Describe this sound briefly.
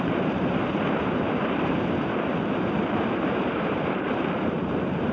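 Onboard sound of a 29er hardtail mountain bike ridden fast on a dirt singletrack: steady wind rush on a helmet-mounted microphone over tyres rolling on the dirt.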